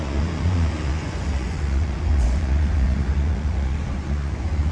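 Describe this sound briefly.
Road traffic from a nearby town street: a steady low rumble of passing cars.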